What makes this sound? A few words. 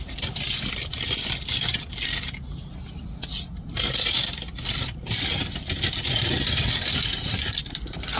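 paper bag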